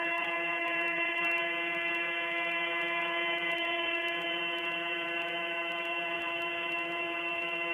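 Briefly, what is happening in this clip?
CNC milling machine running a job, a faint steady whine of several fixed tones as its axis drives feed slowly along one axis.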